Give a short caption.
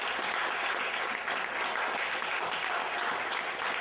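A small audience applauding: many hands clapping in a dense, steady patter.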